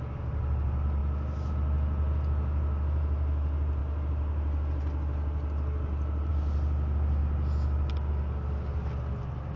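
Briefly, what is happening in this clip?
Motor vehicle driving, heard from inside the cabin: a steady low engine and road drone, with a few light rattles and clicks.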